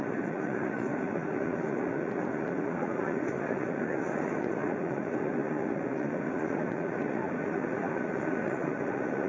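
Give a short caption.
Steady cabin noise of a Boeing 737 descending on approach, heard from a window seat beside the engine: the turbofan and rushing airflow, with a faint steady high whine.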